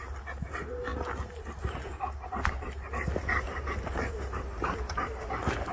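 A German shepherd panting faintly, several short breaths a second.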